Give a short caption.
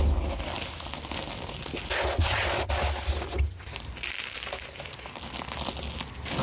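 Soft gym chalk blocks coated in drinking-chocolate powder being crushed and crumbled by hand in a bamboo bowl.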